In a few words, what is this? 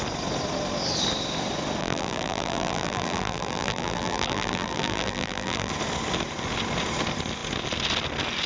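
go-kart engine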